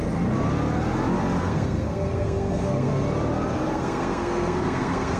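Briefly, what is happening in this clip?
ATV engine running under way, its pitch rising and falling a little with the throttle.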